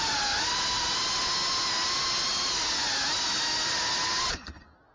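FPV freestyle quadcopter's brushless motors and propellers, heard from the camera on the drone itself: a loud, high whine over a rushing noise, its pitch wavering as the throttle shifts. The whine cuts off suddenly near the end.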